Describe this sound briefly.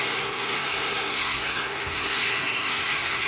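New Holland TR99 twin-rotor combine running steadily while shelling corn with a 12-row corn head: an even, unbroken mechanical din with several steady hums.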